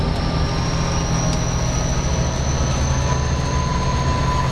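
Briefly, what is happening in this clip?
Vossloh G 1206 diesel-hydraulic locomotive running under power, heard from inside its cab.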